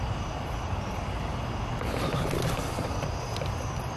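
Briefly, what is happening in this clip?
Crickets chirping faintly at night over a low steady rumble.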